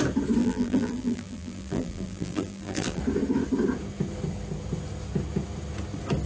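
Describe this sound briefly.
Scattered metal clicks and knocks of an adjustable wrench gripping and turning a brass compression nut on a copper pipe, tightening a joint that is feared to leak, over a steady low hum.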